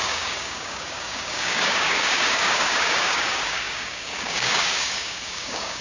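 Surf washing up on a sandy beach, in rising and falling swells a couple of seconds apart, with a brief louder surge near the end.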